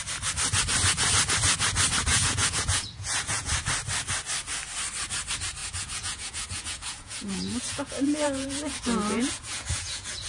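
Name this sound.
clothes brush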